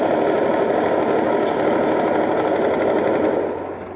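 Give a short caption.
Combat noise from a bombardment.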